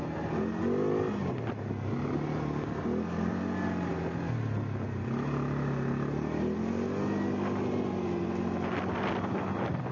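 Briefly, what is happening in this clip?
ATV engine running under way on a dirt track, its pitch rising and falling as the throttle changes.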